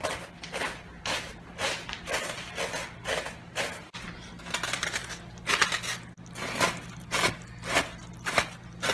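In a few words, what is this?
mixing bowl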